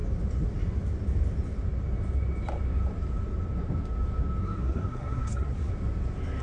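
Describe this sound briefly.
Steady rumble of a Budd gallery passenger car rolling over the rails, heard from inside the coach.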